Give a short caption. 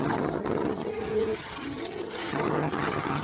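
Crinkling plastic mailer bag and small clear plastic heart-shaped jars clattering against each other as they are shaken out of the bag onto a table, in irregular bursts of rustling and clicks.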